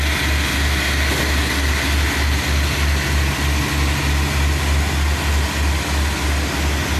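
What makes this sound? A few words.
train engine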